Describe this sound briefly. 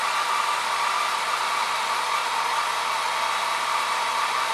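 2014 Kawasaki Concours 14 ABS's 1,352 cc inline-four engine idling steadily.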